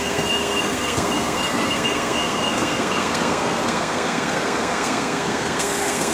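A bus's electric cooling fan running with a steady rushing noise. A high steady whine sounds over it and stops about three and a half seconds in.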